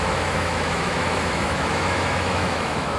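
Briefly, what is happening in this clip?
Diesel engine of a Shantui crawler bulldozer running steadily under load while pushing soil.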